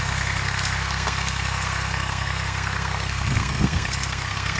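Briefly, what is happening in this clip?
Vintage tractor engine running steadily at low revs as it pulls a seed drill across ploughed ground, with a few light knocks and clicks over it.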